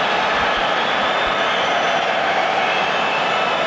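Football stadium crowd noise, a steady even din.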